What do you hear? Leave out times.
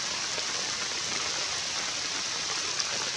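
Steady rain: an even, unbroken hiss of falling drops with no pauses or changes.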